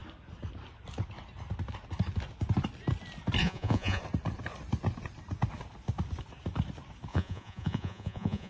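Hoofbeats of a bay mare cantering on a sand arena footing: a quick run of soft thuds, loudest about two and a half to three and a half seconds in as she passes close by, then fading as she moves away toward a jump.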